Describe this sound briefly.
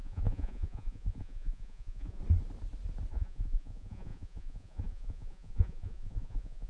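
Mountain bike ridden fast over a rough dirt trail, heard through a helmet-mounted action camera: a low, uneven rumble of wind buffeting and trail vibration, with irregular knocks as the bike jolts over bumps and roots.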